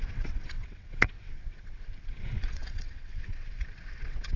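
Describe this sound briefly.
Mountain bike ridden down a dirt singletrack, heard from a camera on the bike or rider: a steady low rumble of wind and tyre vibration with frequent sharp clicks and knocks as the bike rattles over bumps, and a faint steady high whine.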